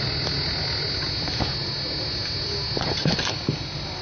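A few short, sharp clicks and knocks, clustered about three seconds in, over a steady background with a thin high-pitched whine.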